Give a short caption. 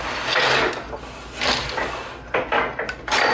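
Wooden floor loom being woven.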